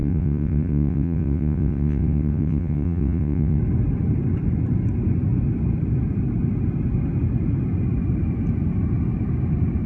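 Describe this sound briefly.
Steady low rumble of a jet airliner's engines and airflow, heard inside the cabin during descent.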